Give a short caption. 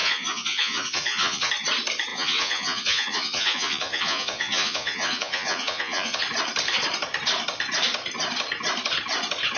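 Pakistani-made Ruston Hornsby-pattern single-cylinder stationary diesel engine with a big flywheel running steadily, a dense fast ticking over a noisy mechanical rush.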